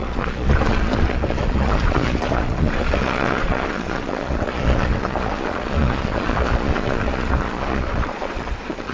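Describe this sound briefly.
Focus SAM2 enduro mountain bike descending a singletrack trail: tyres rolling over dirt and stones, with the bike rattling and knocking over bumps. Wind rumbles on the microphone throughout.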